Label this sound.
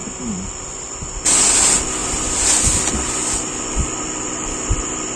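insects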